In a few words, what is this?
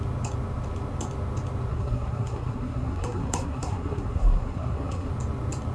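clicking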